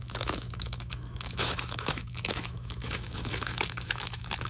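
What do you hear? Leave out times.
Thin plastic parts bags crinkling and tearing as they are slit open with a folding knife and handled.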